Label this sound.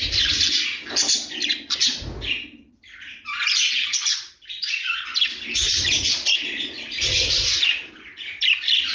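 budgie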